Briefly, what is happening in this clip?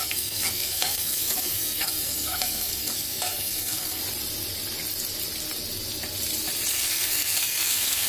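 Oil sizzling in a kadai as a tempering of dried red chillies, mustard seeds and lentils, and later moringa leaves with scrambled egg, is fried and stirred, with a steel ladle clicking and scraping against the pan.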